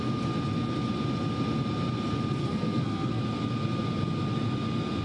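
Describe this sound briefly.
Steady cabin noise inside a Boeing 777-200 descending toward landing: the rumble of airflow and jet engines, with a constant high whine above it.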